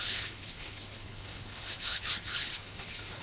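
Palms rubbing together in faint, soft swishing strokes: two at the start, then a quicker run of short strokes about one and a half seconds in.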